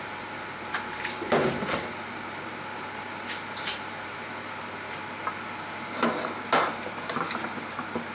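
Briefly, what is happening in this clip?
Wooden spoon knocking and scraping against a stainless steel pot while raw chicken pieces are stirred into the spice mix, in irregular clacks.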